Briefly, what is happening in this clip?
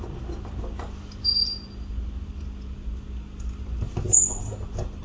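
Small clicks and taps of tools and phone parts being handled, over a steady low hum. Several short, high-pitched chirps or squeaks stand out.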